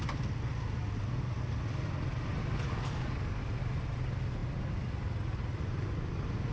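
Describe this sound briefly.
Onboard riding sound of a Suzuki GSX-R150's small single-cylinder engine moving through dense scooter and car traffic, a steady low rumble mixed with the surrounding traffic noise.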